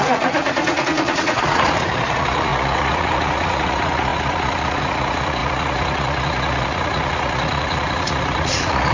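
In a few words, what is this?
diesel engine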